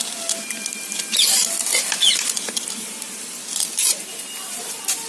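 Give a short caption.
Metal spatula scraping and clinking against a steel plate as curry is served onto it.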